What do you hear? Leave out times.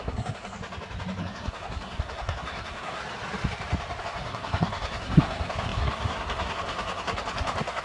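A train approaching, its running noise growing steadily louder throughout, with a few low thumps along the way.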